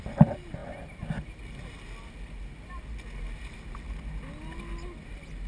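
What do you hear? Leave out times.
Low rumble of a river raft drifting on moving water.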